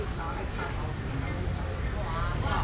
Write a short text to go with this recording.
In the square of the temple, Traffic sound, Chatting between the vendors and the people